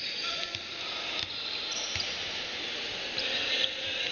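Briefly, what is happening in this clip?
Basketball game play on a hardwood gym court: a ball bouncing and sneakers squeaking.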